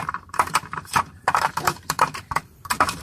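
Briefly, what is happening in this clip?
Irregular clicking and clattering of plastic makeup cases and lipstick tubes being handled and sorted through on a table.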